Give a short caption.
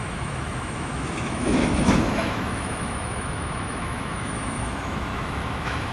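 Diesel locomotive hauling a freight train of container wagons as it approaches: a steady rumble of engine and rolling stock.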